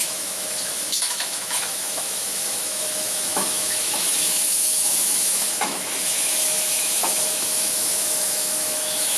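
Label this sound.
frying oil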